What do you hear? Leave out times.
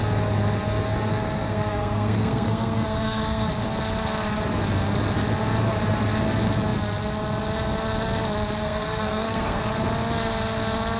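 Blade 350 QX2 quadcopter's brushless motors and propellers running in flight, heard from its onboard camera: a steady low hum with several whining pitches that drift up and down as the motors adjust speed.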